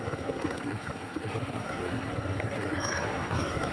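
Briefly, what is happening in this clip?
A vehicle travelling along a rough dirt track: a steady engine and rumble noise, with a few short high chirps above it.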